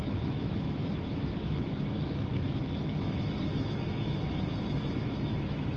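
Steady low machine hum with a hiss over it, unchanging throughout: the background drone of lab ventilation, with no distinct sound from the slow lithium reaction.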